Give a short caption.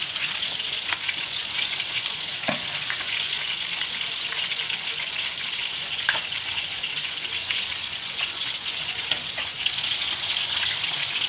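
Marinated prawns deep-frying in a wok of hot oil: a steady crackling sizzle, with a few sharp clinks of a steel slotted spatula against the pan.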